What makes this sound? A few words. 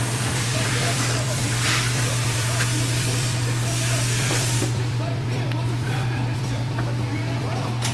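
hiss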